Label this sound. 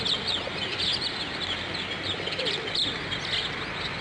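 birds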